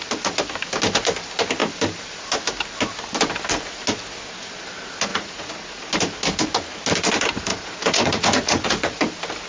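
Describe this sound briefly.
Rain falling, with many irregular raindrops tapping sharply close by over a soft steady hiss.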